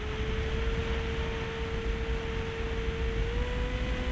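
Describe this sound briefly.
A radio-controlled model seaplane's motor and propeller hum at a steady pitch in flight.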